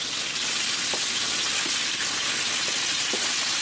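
Chopped green capsicum frying in hot oil in a karahi: a steady high sizzling hiss with a few faint pops.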